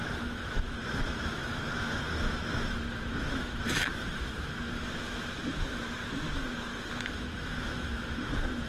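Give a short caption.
Yamaha VX110 jet ski's engine running at a steady cruising pitch, with water rushing past the hull and wind noise.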